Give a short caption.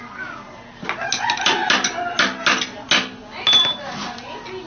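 A rooster crowing and chickens clucking in the background.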